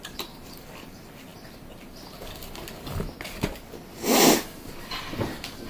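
Close-up chewing and mouth sounds of someone eating a slice of pizza, with small wet clicks and one louder breathy burst about four seconds in.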